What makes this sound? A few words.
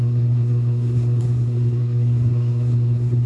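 machine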